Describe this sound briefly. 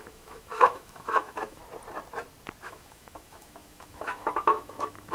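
Scattered short scrapes and rustles of a scraper blade and paper being worked over wet spray paint.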